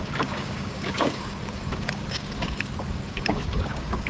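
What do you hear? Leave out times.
Water slapping and splashing against the hull of a small wooden sailboat under way, in quick irregular splashes over a steady wash, with wind buffeting the microphone.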